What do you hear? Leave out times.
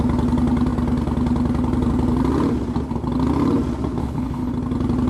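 Harley-Davidson Twin Cam 88 V-twin, just started, exhausting through Vance & Hines Straightshots slip-on mufflers with Super Quiet baffles.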